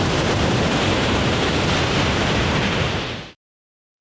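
Ocean surf washing on a beach, a steady rushing that fades out about three and a half seconds in.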